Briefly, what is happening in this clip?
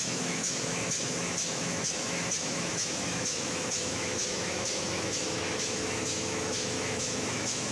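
Envelope-making machine running.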